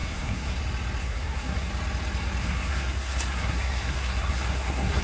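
Ford F-350 Super Duty pickup's engine idling steadily while the truck creeps forward, with a faint click about three and a half seconds in.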